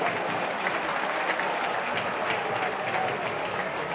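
Football stadium crowd applauding and shouting in reaction to a near chance on goal that ends with the goalkeeper on the ground. The noise eases off gradually.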